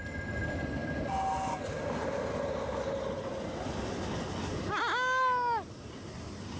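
Freight train of open gondola wagons rumbling past over a level crossing. About four and a half seconds in, a man lets out one long, loud yell at the passing train.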